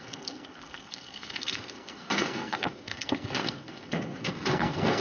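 Organophosphate sheep dip being applied to a maggot-struck sheep's fleece, the liquid sloshing and splashing in irregular spurts with crackly handling noise.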